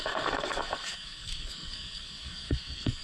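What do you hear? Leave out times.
Steady, high chorus of insects chirring.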